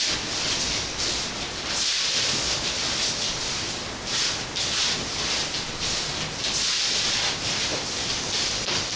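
Soft swishing of a dancer's steps turning on the floor and of her skirt and hip scarf, coming irregularly every second or so, with one sharp click near the end.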